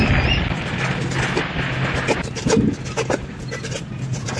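Cleaver slicing fish fillet on a wooden cutting board, the blade knocking against the board a few times, the loudest knock a little past halfway.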